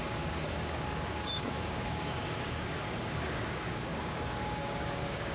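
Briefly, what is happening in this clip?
Powered conveyor line of a print-and-apply box labelling system running steadily.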